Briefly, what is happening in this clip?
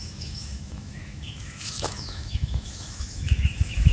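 Outdoor yard ambience.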